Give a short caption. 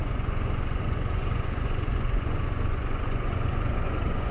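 Motorcycle engine running at a steady pace while riding, under a strong low rumble, with a faint steady high note above it.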